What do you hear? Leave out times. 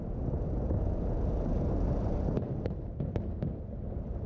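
Festive salute fireworks: aerial shells bursting one after another in many sharp bangs and crackles over a continuous low rumble.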